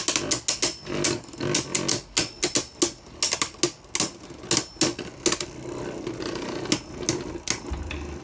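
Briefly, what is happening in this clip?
Two Beyblade Burst tops launched into a plastic stadium.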